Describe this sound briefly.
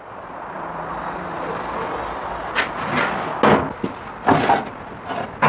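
Steel wire cooking grate being set down and slid into a barbecue built from a water-boiler tank, heard as a handful of knocks and scrapes.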